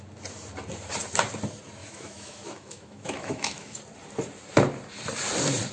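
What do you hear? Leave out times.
Cardboard box being opened and a large film-wrapped painting slid out of it: irregular rubbing and scraping of cardboard against the panel.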